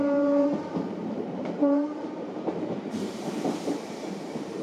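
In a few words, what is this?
train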